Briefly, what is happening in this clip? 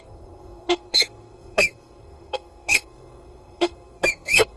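Peregrine falcons calling at their nest box.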